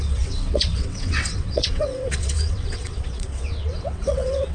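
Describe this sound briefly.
Edwards's pheasants feeding with their chicks.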